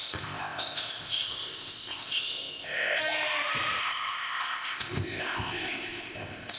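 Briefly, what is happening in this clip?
Basketball dribbled and bounced on a hardwood gym floor during a pickup-style game, among players' indistinct voices, all echoing in the gym hall.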